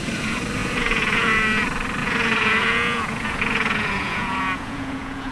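King penguins calling: a loud trumpeting call with a fast warble, in three phrases starting about half a second in and lasting about four seconds, over a steady low rumble.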